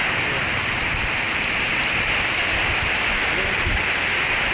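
Steady rushing water noise with faint voices in the distance and a couple of low thuds, about a second in and near the end.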